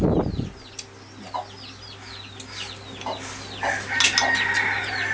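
Chickens in the background: chicks peeping over and over in short high falling notes, with a drawn-out fowl call from about four seconds in. A brief low muffled thump comes at the very start.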